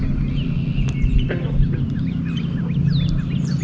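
Small birds calling in many quick short chirps, several voices overlapping, over a low steady hum.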